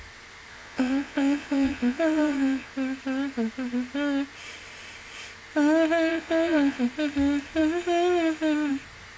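A woman humming a tune with closed lips, in two phrases of short notes that step up and down in pitch, the first starting about half a second in and the second about five and a half seconds in.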